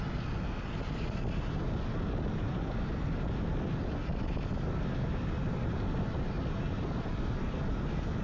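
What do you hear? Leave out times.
Wind buffeting the microphone of a bike-mounted camera while riding, a steady low rumble.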